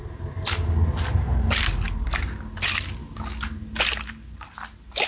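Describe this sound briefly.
Close-microphone ASMR handling: a sponge rubbed and squished against the microphone.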